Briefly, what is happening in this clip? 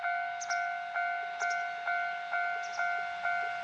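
Japanese level-crossing alarm ringing in a steady, regular ding-ding rhythm.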